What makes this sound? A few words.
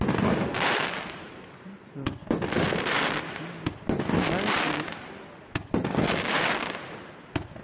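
fireworks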